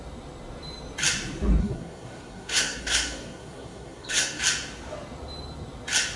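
Long hair rustling in several short swishes, mostly in close pairs, as hands run through it and toss it from side to side, with one soft low thump a little under two seconds in.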